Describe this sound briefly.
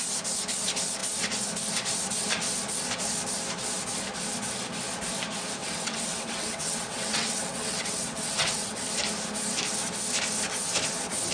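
Sandpaper on a flexible sanding block being rubbed by hand over a primed steel fender, in quick, even back-and-forth strokes that keep a steady rhythm throughout.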